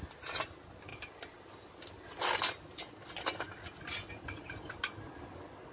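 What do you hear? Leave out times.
Metal hand tools and parts clinking and knocking as they are handled on the ground: a few sharp clinks.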